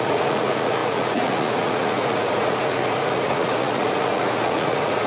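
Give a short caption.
Shark Navigator upright vacuum cleaner running steadily.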